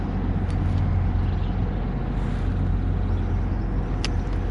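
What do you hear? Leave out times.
Small electric motor on a fishing kayak running with a steady low hum.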